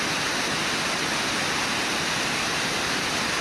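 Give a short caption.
Brooks River water rushing, a steady, even rush with no breaks.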